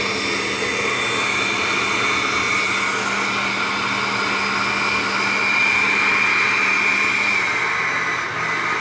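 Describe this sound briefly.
Oster 14-speed countertop blender motor running steadily while blending a thick fruit smoothie.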